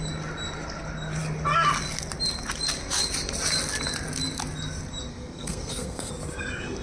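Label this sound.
bird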